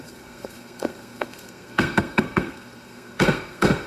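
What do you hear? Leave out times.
A wooden spoon knocking against the rim of a mixing bowl to shake off mashed potatoes.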